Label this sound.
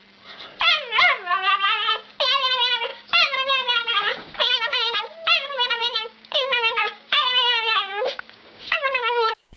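dog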